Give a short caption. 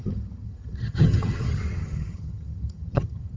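A person breathing out and sighing.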